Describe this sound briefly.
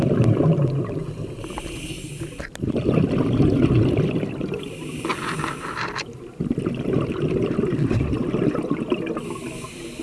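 Scuba diver breathing through a regulator underwater: a short hiss on each inhale.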